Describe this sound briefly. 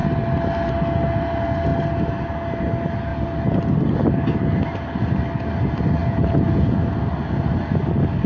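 Crawler crane's diesel engine running steadily under load as it holds and swings a precast concrete bridge girder, a continuous drone with a steady whine over it.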